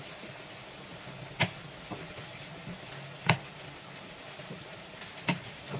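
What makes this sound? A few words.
knife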